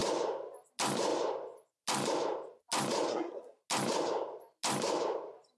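Gunshots from a 10.5-inch-barrel AR-15 pistol firing 62-grain 5.56 rounds: seven shots at a steady pace of about one a second, each followed by a long decaying ring.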